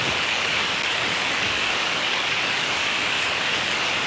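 Steady hiss of room tone and recording noise, with no other sound.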